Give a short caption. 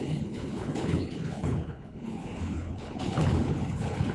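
New York subway train running in the tunnel, heard from inside the car.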